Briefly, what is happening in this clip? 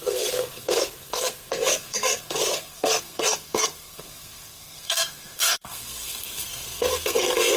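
Utensil stirring food in a cooking pot.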